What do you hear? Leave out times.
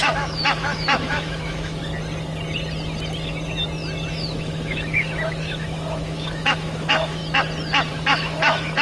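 Blacksmith lapwings calling.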